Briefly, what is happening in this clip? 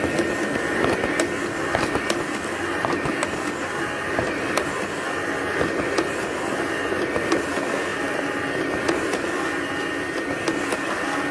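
Robot vacuum cleaner running as it travels: a steady motor hum with a thin high whine over it, and scattered light clicks.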